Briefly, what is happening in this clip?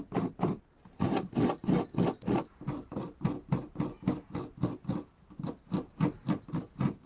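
A fresh coconut half being scraped on a coconut grater.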